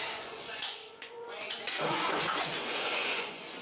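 Starter motor cranking a naturally aspirated Cummins 5.9 diesel on its first start attempt, after a couple of sharp clicks, turning over unevenly from about one and a half seconds in until near the end.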